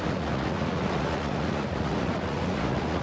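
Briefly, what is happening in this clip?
Steady, loud rush of whitewater rapids, the river pouring over and around boulders.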